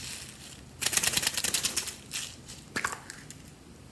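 A hollow plastic toy capsule is pried open and small beads spill out of it, giving a dense rapid rattling clatter for just under a second, about a second in, followed by a few separate plastic clicks.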